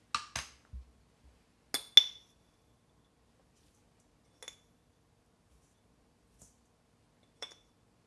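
Kitchenware clinking: dishes and utensils knocked or set down one at a time. The loudest clinks come as two close pairs, about half a second in and about two seconds in, one with a short ring. Fainter single clinks follow a few seconds apart.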